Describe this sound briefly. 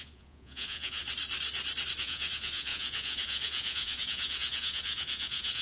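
Sandpaper rubbed rapidly over a cane clarinet reed pressed on a glass plate, making a dense, scratchy rasp of quick strokes.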